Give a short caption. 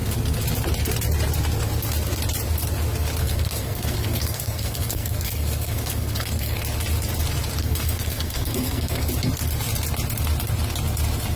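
Fried rice sizzling in a stainless steel wok, with a steady low hum underneath. A metal spatula now and then clinks and scrapes against the pan.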